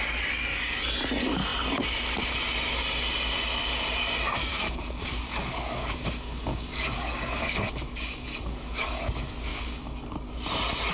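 Steady hissing rush of car-wash equipment, with scattered knocks and clicks; the hiss briefly thins about ten seconds in.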